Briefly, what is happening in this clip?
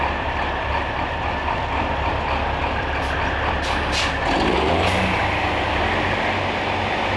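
Diesel semi-truck engines running.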